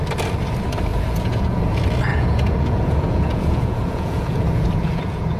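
A moving car's engine and tyre noise heard inside the cabin: a steady low rumble.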